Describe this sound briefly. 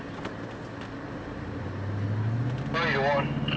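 Vehicle engine heard from inside the cab.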